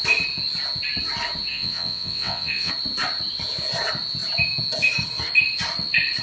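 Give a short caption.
A wooden spatula stirs a dry, powdery roasted-gram ladoo mixture around a non-stick pan, with soft scraping and tapping.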